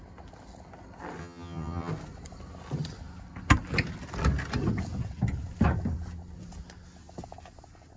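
Footsteps and clatter on the steel ladder and platform of a Claas Lexion 740 combine. A sharp click about three and a half seconds in as the cab door opens, then a run of low thumps and knocks as someone climbs into the cab.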